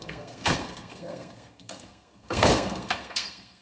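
A broken-in door being handled: a sharp knock about a second in, another near two seconds, then a longer scraping rattle, the loudest sound, near three seconds.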